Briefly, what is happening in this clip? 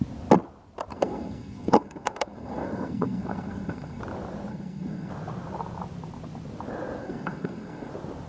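Three sharp shots from a paintball marker fired close by.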